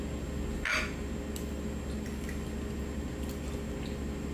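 Eating from a plate with a metal fork: one short, louder noise about half a second in, and a few faint clicks, over a steady low hum.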